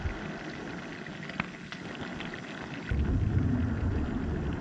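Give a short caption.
Cutthroat trout and bacon frying in a pan on a camp stove: a steady crackling sizzle.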